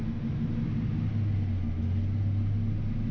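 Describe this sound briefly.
Case IH tractor's diesel engine running steadily while the tractor cruises along a road, heard from inside the cab as an even low hum.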